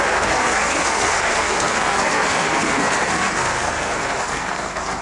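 Audience applauding, the applause gradually dying away near the end.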